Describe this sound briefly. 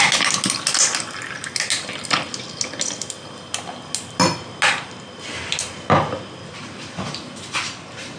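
Coffee poured from a glass pitcher over ice cubes in a tall glass.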